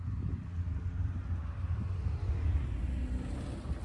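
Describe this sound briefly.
Diesel locomotive engines of a three-unit light engine move running: a loud low drone with a deep pitched hum.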